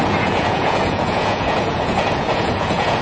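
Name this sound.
train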